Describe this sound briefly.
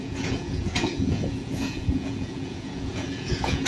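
Passenger coaches of a departing train rolling past at low speed.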